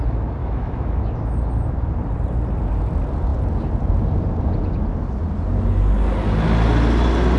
Berlin: Vermessungspunkt Friedelstraße / Maybachufer - Klangvermessung Kreuzkölln ::: 23.01.2012 ::: 11:09
23 January, ~11:00